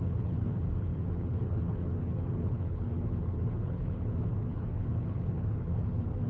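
Steady low rumble of a car, unchanged throughout, with a faint steady hum above it.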